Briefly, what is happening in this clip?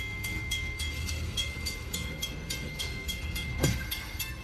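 Freight train of CSX open-top gondola cars rolling slowly past a road crossing, heard from inside a stopped car: a steady rumble of wheels on rail, with a handful of short sharp sounds from the cars.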